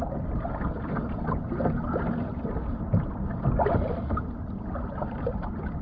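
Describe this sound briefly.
Water splashing and sloshing around a kayak as it is paddled, a steady wash with many small irregular splashes.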